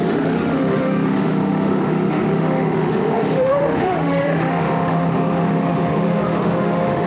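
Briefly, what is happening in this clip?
Dirt-track racing trucks' engines running loudly and steadily, with the pitch rising and falling here and there as they accelerate and back off.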